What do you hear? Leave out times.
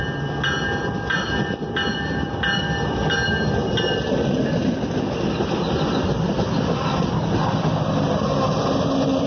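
MBTA commuter rail train running through the station, its bilevel coaches rumbling and clacking over the rails.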